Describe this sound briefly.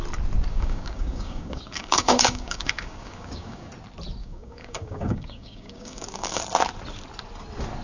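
Car tyre rolling over and crushing small objects on asphalt: a string of separate cracks and crunches.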